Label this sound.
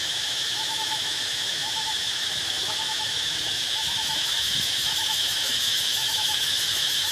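insects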